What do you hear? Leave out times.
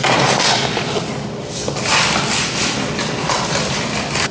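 Rustling and handling noises close to the microphone, with a few irregular knocks and scuffs.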